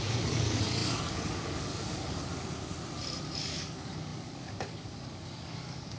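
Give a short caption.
Street traffic.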